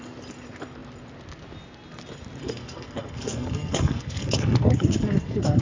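Indistinct voices in a low-quality recording of a heated argument. They are faint over a low hum at first, then grow louder from about halfway in.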